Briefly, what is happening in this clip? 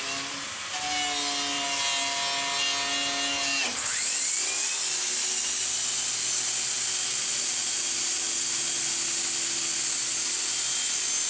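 Angle grinder grinding the riveted metal roof of a caboose: a steady high whine with grinding noise.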